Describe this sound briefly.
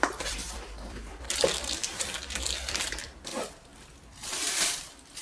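Groceries being unpacked from a cardboard box: plastic packaging on a whole chicken and other items crinkling and rustling, with light knocks as things are lifted out and set down.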